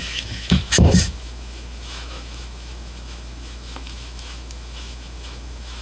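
A couple of short sharp taps about a second in, then faint soft rubbing of fingertips spreading liquid foundation over the skin of the cheek, in a quiet room.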